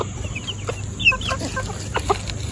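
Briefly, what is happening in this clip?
Silkie chickens clucking and chirping with short, scattered calls while they feed on rice. The calling gets busier.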